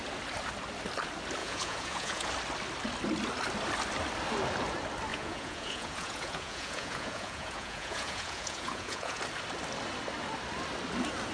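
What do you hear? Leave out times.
Shallow seawater lapping gently over rocks at the shore: a faint, steady wash with a few small sharp clicks.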